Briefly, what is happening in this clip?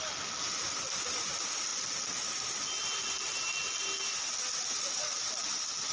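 Heavy rain pouring steadily onto a flooded road, with traffic passing.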